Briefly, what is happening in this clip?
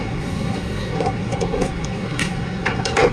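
Screwdriver turning a small screw in the metal housing of a stage light, giving sharp metallic clicks.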